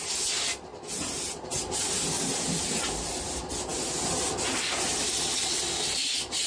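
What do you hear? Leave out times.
Compressed-air blow gun blasting dust and cobwebs off the finned cylinder head of a BSA stationary engine. It is a loud, steady hiss that is cut off briefly several times as the trigger is let go.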